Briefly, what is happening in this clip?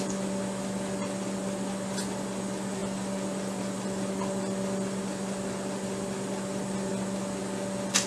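Steady electrical hum, with a few faint, brief clicks scattered through it.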